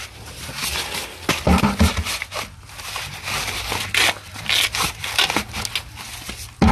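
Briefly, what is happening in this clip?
Husks being torn off fresh-picked ears of corn, in irregular short rips and crinkles, with a few dull thumps.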